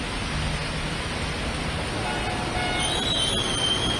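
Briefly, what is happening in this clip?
Road traffic driving through flooded streets: a steady wash of engine and tyre-in-water noise with low rumble, and brief horn honks a few times.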